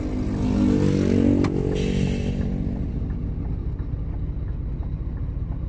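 A motorcycle passes close by: its engine note grows over the first couple of seconds, then drops in pitch and fades. After that only a steady low engine idle remains, from the stopped truck.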